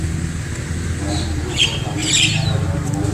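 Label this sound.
engine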